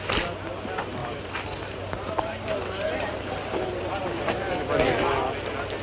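Low background murmur of many men's voices talking at once, with a few light knocks.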